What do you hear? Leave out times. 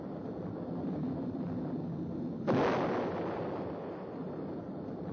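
Atomic bomb test explosions on an old film soundtrack: a deep, continuing rumble.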